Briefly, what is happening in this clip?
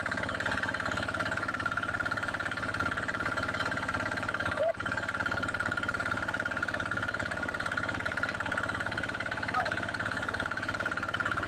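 Small portable diesel engine water pump running steadily under load, a loud drone with a steady high whine over it, drawing water from a tube well.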